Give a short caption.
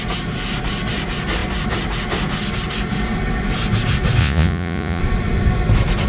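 Stiff hand brush scrubbing the soapy, ribbed rubber floor mat and pedals of a truck cab, a fast rasping run of short strokes.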